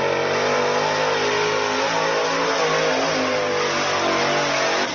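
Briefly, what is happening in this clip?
Lifted Ford pickup truck's engine revving hard at high rpm under full throttle through a mud pit.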